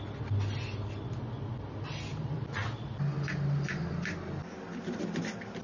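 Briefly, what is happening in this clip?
Knife and vegetable peeler working cucumber on a plastic chopping board: scattered short taps and scrapes.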